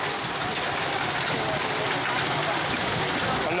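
Open four-wheel-drive vehicle moving along a rough jungle track: its engine runs under a steady rushing noise that grows a little louder. A voice comes in near the end.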